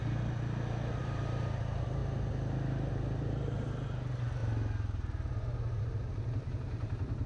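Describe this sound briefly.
Textron Alterra 500 ATV engine running at a steady pace while riding.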